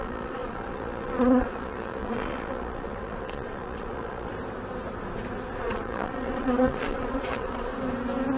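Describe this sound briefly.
Honey bee colony buzzing with a steady hum around its open hive, the bees stirred up while frames are lifted out.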